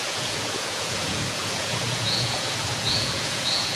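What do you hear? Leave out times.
Steady hiss of rainforest ambience.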